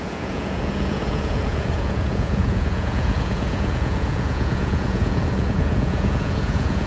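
Scania V8 diesel truck engine running as the tractor unit pulls its trailer past at low speed, the sound growing steadily louder as it comes closer.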